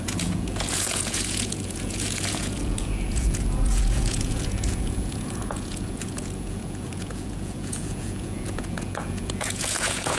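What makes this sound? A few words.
bubble wrap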